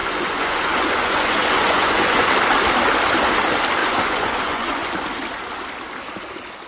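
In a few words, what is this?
waterfall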